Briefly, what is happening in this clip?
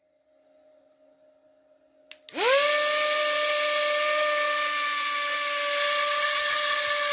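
Small high-speed DC drone motor with a plastic propeller, powered from a supercapacitor bank, whining at a high pitch as it is switched on and off.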